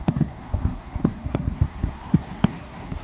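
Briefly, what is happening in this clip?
Aerial firework shells launching and bursting in a rapid finale barrage.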